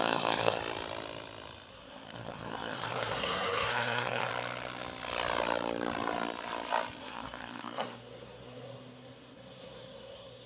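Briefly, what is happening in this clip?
Raptor E 700 electric RC helicopter with a Scorpion brushless motor flying in passes: the sound of its rotor and motor swells and fades several times as it comes and goes.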